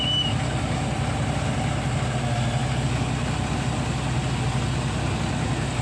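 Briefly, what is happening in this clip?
Heavy diesel engine idling steadily with an even low hum that holds unchanged throughout.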